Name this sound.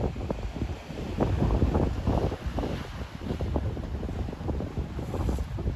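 wind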